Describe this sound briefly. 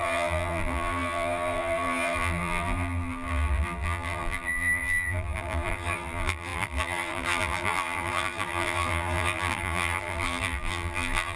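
Rally car driven hard on a special stage, heard from inside the roll-caged cabin: the engine's pitch rises and falls with the throttle over a heavy low drone of road and drivetrain noise, with many short knocks throughout.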